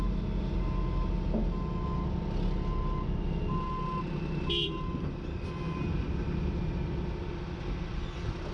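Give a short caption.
John Deere 210G excavator's diesel engine and hydraulics running steadily under load as the loaded bucket swings.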